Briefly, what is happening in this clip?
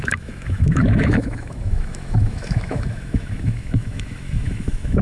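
Underwater scuba sounds.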